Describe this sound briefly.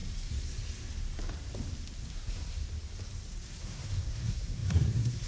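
Low, steady rumble of a large church sanctuary's room sound with a seated congregation, with a few faint knocks.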